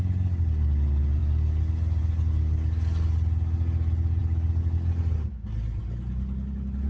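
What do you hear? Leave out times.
Carbureted Chevy S10 pickup engine running steadily under an open hood, just brought back to life.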